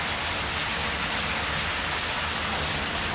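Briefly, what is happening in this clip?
A steady rushing hiss throughout.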